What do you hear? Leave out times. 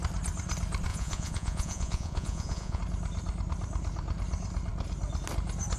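Steady low rumble of wind buffeting the microphone.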